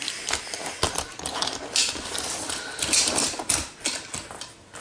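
Small toy cars being handled and set out off camera: an irregular run of light clicks, knocks and clatters.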